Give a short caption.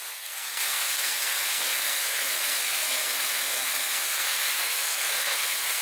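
Zuvi Halo hair dryer blowing, with a steady airy hiss.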